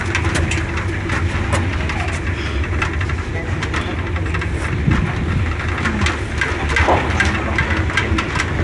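Truck engine running steadily under way, heard from the open cargo bed, with scattered clicks and knocks from the bed's metal railings rattling as it drives.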